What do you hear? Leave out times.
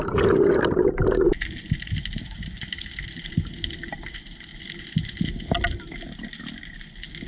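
Underwater sound picked up through a GoPro's waterproof housing.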